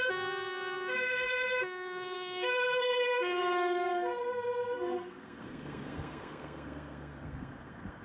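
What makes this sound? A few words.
siren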